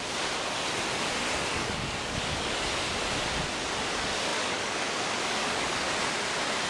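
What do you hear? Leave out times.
Storm-driven lake waves breaking and rolling onto the shore in a gale, a steady dense rush of surf with strong wind gusting across the microphone.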